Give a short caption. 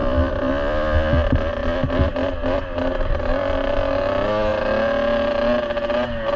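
Kawasaki KX65's small two-stroke single-cylinder engine running under way on the trail, its pitch rising and falling with the throttle.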